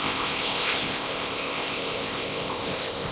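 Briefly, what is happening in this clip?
SNCF TGV 2N2 (Euroduplex) double-deck high-speed train pulling into the platform and slowing to a stop, with a rumble throughout and a motor tone that falls in pitch as it slows.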